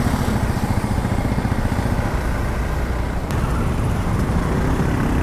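Hero Xpulse 200 4V's single-cylinder, oil-cooled engine running steadily at low speed under way, with road noise around it.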